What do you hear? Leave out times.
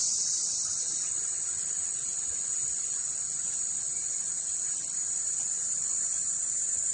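Forest insects keeping up a steady, high-pitched drone.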